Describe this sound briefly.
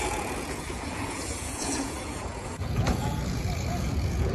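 Bicycle tyres rolling over concrete skatepark ramps.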